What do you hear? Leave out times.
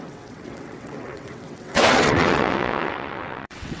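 Heavy rain falling steadily.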